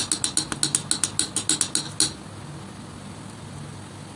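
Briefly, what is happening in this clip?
Palette knife working thick wet acrylic paint.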